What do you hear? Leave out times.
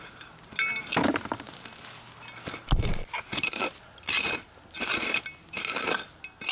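Hand digging tools, a trowel and a serrated digger, scraping and stabbing into stony soil, giving a string of short scrapes and metallic clinks.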